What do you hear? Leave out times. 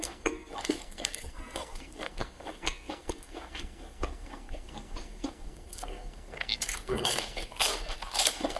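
Biting and chewing of crispy fried starch sausages: the coating crunches in dense bursts of crackly bites, with softer chewing between them.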